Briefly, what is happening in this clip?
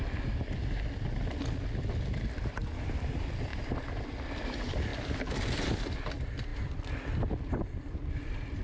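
Wind buffeting the microphone of a camera on a mountain bike riding a dirt trail, with tyre rumble and the bike rattling and knocking over roots and bumps.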